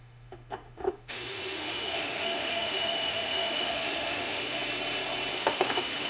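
Cordless screwdriver driving a stainless hex bolt into the boat's strut mount. After a couple of light clicks, the motor starts about a second in and runs steadily with a high whine.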